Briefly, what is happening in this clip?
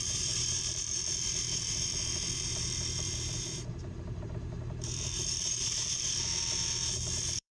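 Rikon mini wood lathe running with a steady motor hum while a turning tool cuts the spinning pine blank, the cuts heard as hissing.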